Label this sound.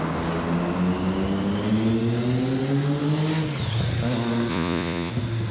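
fire engine siren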